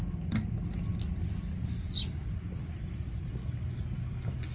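Steady low hum and rumble, with a few faint light clicks early and a brief high chirp about two seconds in.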